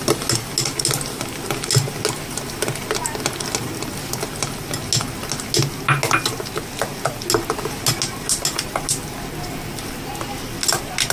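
Metal spoon stirring thick chutney in a glass bowl, clinking and scraping against the glass in a run of irregular clicks.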